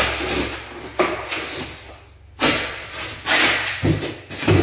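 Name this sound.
trowel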